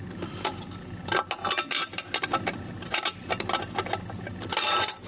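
Steel clutch plate clinking and scraping against the clutch pack and the splined aluminium case of a Chrysler 42RLE transmission as it is worked into place by hand. It makes many small irregular metallic clicks, with a short scrape near the end.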